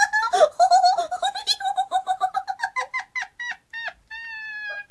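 A woman's high, squeaky put-on laugh, a fast string of short 'hee-hee' notes that slows and spaces out, ending about four seconds in with one longer held note. It is the imp's laughter acted out in a read-aloud story.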